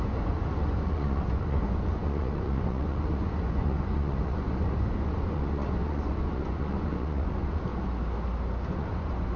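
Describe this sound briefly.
Steady running noise heard inside a Nishitetsu limited express train car.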